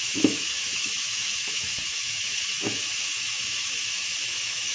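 Chopped onions and ginger-garlic paste sizzling in hot oil in an aluminium pot: a steady frying hiss with two brief pops, one about half a second in and one near the three-second mark.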